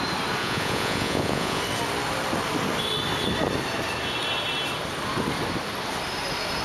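Town street traffic noise: motorbikes and scooters passing on the road, a steady mixed hum, with a couple of short high-pitched squeals about two and a half to three and a half seconds in.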